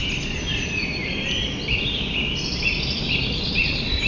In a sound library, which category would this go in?
Soundscapes > Nature